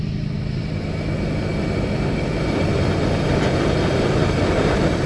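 Propane burner in a homemade ammo-can fire pit burning with a steady rushing hiss of gas flame, slowly growing louder as the flame rises.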